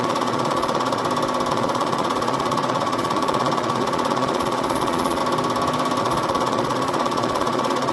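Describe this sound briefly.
Cine film projector running: a steady mechanical whirr and fine clatter with a constant hum.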